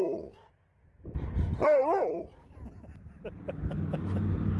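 Alaskan malamute 'talking': a short howling woo-woo call at the start and another about two seconds in, each bending up and down in pitch. After that comes a low rumble with a few light ticks.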